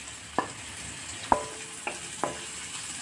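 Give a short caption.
Sliced onion, chopped garlic and ginger sizzling in hot oil in a kadhai as they are stirred.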